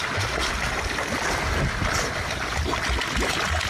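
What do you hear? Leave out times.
Chow Chow–Spitz mix dog paddling through shallow seawater, its strokes splashing in quick, irregular slaps, with wind buffeting the microphone in low thumps.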